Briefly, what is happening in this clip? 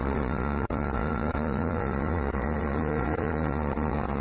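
1981 Kubota B7100's small three-cylinder diesel engine running steadily at idle.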